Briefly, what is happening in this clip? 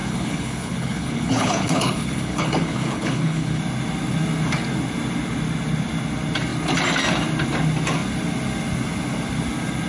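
2015 Case CX80 zero-tail-swing excavator's diesel engine running steadily under hydraulic work.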